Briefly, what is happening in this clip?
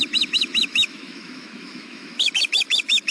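Ospreys calling.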